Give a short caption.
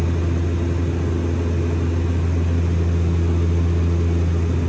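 Steady low drone of a Dash 8 Q400's Pratt & Whitney PW150A turboprop engine and six-blade propeller heard inside the cabin during the climb after takeoff.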